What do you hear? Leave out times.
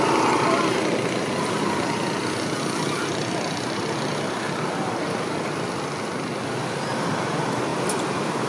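Steady hum of road traffic.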